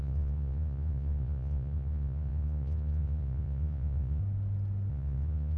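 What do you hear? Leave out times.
A car driving along, with steady road noise and a strong low hum.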